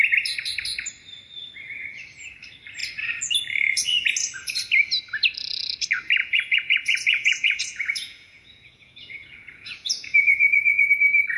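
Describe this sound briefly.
A songbird singing in phrases of fast trills and chirps, separated by short pauses. Early on there is one long whistled note that rises slightly.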